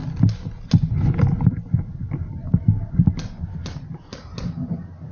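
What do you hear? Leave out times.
Handling and movement noise from a camera worn by an airsoft player carrying a replica rifle: low rumbling and thudding of steps and gear, with irregular sharp clicks and knocks scattered throughout.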